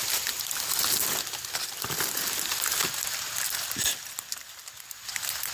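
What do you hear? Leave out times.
Dry leaves, fern fronds and twigs rustling and crackling, with scattered sharp snaps, as hands push through the undergrowth to pull out a wire-mesh fish trap.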